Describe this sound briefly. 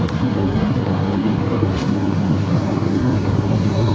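Daikin split air conditioner's outdoor condensing unit running with a steady, even hum from the compressor and condenser fan, while it is being charged with R22 refrigerant.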